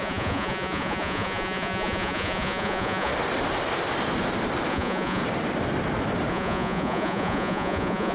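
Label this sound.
river rapids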